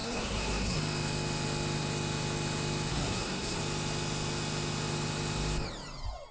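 Sun Joe SPX3000 electric pressure washer's motor and pump starting when the spray gun trigger is pulled, rising quickly in pitch and then running steadily with the hiss of the water jet from the 40-degree nozzle, the pump holding about 1,500 psi at its outlet. About five and a half seconds in it cuts off and winds down with falling pitch.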